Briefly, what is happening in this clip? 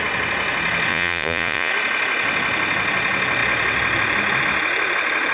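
Scale RC Mercedes Arocs 8x8 dump truck driving downhill under a load of sand, a steady truck-engine sound running throughout.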